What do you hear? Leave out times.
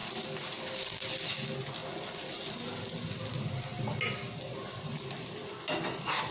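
Oil sizzling under a cheese-stuffed paratha shallow-frying in a non-stick pan.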